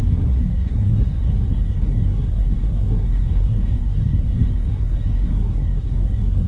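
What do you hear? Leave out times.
The twin piston engines of a Cessna 310 running at low taxi power, heard inside the cabin as a steady low rumble.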